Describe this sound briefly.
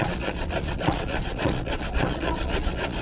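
Hand saw cutting wood in quick, even back-and-forth strokes, with a few sharper knocks among them.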